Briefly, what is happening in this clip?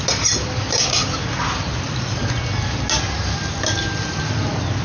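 Metal spoon and fork clinking and scraping against glass and ceramic plates while food is picked up, in scattered sharp clinks.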